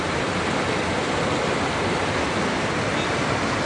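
Floodwater rushing through a flooded street: a steady, even rushing hiss with no breaks.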